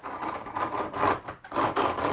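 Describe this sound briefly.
A small knife blade slicing and scraping through leather in irregular strokes on a cutting mat, busiest in the first two thirds.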